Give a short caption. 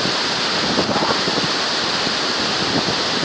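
Waterfall close by: a steady, heavy rush of plunging white water.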